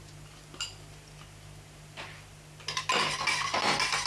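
A few faint taps, then from about three seconds in a wire whisk beating rapidly against the sides of a metal saucepan of liquid custard mixture.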